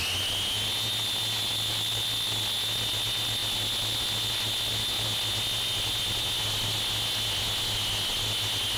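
A small electric motor spins up in about half a second, then whines at a steady high pitch, very loud and close, with a low hum beneath. It is running flat out while lifting the camera into the air, and it fades out near the end.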